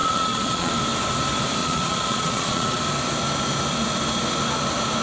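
Biomass gasifier's gas burner firing into the furnace, with its centrifugal air blower running: a loud, steady rushing noise with a steady high whine over it.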